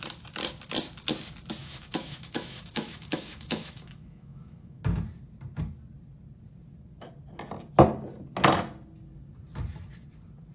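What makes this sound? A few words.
plastic tool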